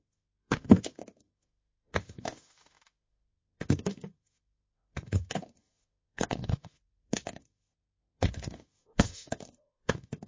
Thumps and bumps of plastic
dropped a plastic bottle over some plastic sandals, recorded this with a phone and WO mic to record directly to my computer inside audacity and edited noise out